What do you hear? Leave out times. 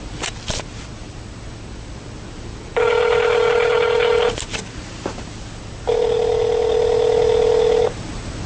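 Outgoing-call ringback tone from a smartphone's loudspeaker.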